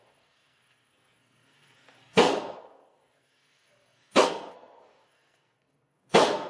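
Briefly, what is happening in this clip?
FEG AMD-65 rifle in 7.62x39 firing on an indoor range.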